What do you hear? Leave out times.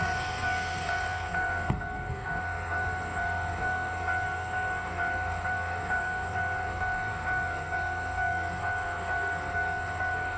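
Kanto Railway KiHa 0 diesel railcar rolling in with the clatter of its wheels over rail joints.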